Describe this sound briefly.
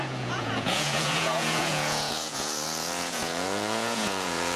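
Steyr Puch 650TR's air-cooled flat-twin engine revving hard through a hairpin.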